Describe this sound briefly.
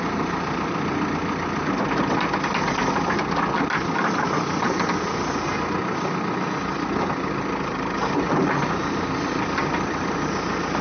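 Backhoe loader's diesel engine running steadily as the backhoe digs a trench, with a dozen or so short, sharp clanks from the bucket and boom scattered through.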